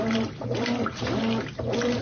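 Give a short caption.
Consul 13 kg Maxi Economia (CWE13AB) top-load washing machine agitating a full load in water: water sloshing and churning.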